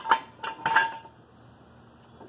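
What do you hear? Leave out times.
Metal tools and steel parts clinking and clanking in short bursts of sharp, ringing knocks, with quieter gaps between the bursts.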